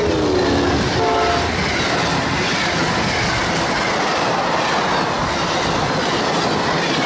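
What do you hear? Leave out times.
Train passing close by.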